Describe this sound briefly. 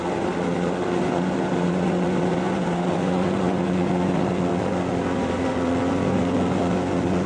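Airboat's engine and propeller running at cruising speed: a loud, steady drone.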